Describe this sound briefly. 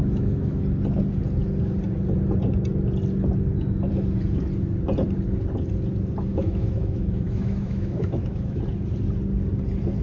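Steady low hum of a boat motor running, with a few faint clicks scattered over it.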